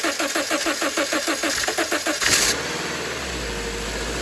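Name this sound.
car engine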